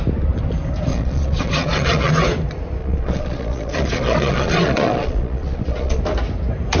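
Large kitchen knife scraping and sawing through rabbit meat on a wooden chopping block, with a few sharp knocks, the loudest about four and a half seconds in.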